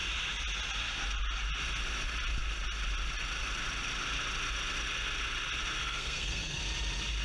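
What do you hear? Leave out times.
Onboard sound of a Sodi kart at racing speed: its engine running, pitch rising and falling through the corners, under heavy wind noise on the microphone.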